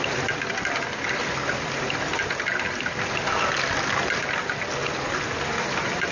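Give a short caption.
Lego Great Ball Contraption modules running: many small plastic balls clattering through a motorized step lifter and down ramps, a busy, steady rattle of small clicks.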